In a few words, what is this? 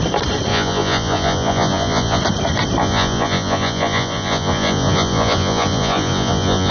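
knife whittling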